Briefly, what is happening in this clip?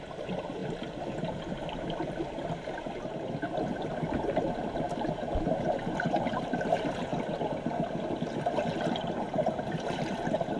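Steady low rush of moving water in a trout tank, heard with the microphone underwater, with a few faint clicks.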